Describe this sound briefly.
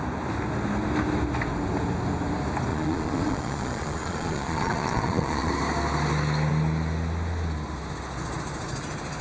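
City street traffic: cars and buses passing with engines running and tyre noise.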